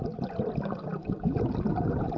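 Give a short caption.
Scuba diver breathing through a regulator underwater, close to the camera. Long exhalations send out rumbling, bubbling noise.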